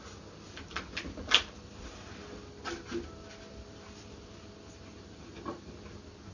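About half a dozen light clicks and taps over a quiet, steady room hum, the sharpest about one and a half seconds in.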